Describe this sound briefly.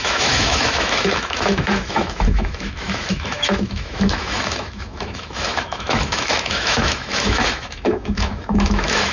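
Handling noise from a Magical Butter machine and its power cord.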